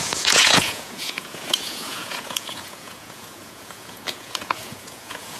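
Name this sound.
bedding rustle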